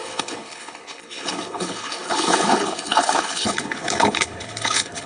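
Plastic bottles crinkling and crackling as they are handled, with scuffing steps on loose soil. A cluster of sharp clicks about three and a half seconds in is the loudest part.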